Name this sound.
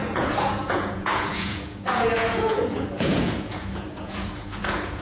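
table tennis ball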